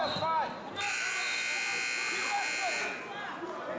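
Electric scoreboard buzzer sounding one steady, loud blast for about two seconds, starting about a second in, amid shouting spectators.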